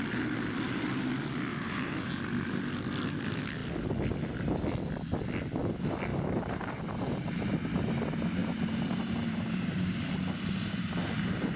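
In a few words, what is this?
motocross bikes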